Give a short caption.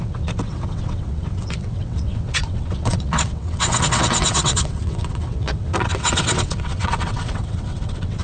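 Hands and tools working the old radiator loose in a BMW E46's engine bay.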